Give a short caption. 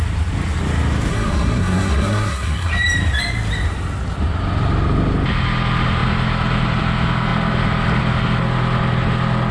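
Auto-rickshaw (tuk-tuk) engine running under way, heard from the open passenger seat with wind and road noise.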